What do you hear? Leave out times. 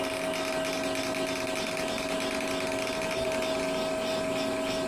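3D printer running as its print head traces a part outline, the stepper motors giving a steady whine over a fast pulsing chatter.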